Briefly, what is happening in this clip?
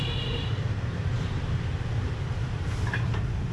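Steady low rumble of street traffic.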